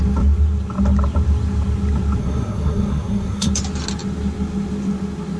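Boat's outboard motor running steadily at trolling speed, a low even hum, with a few sharp clicks and knocks, the clearest about three seconds in, as a walleye and net are handled on the aluminum deck.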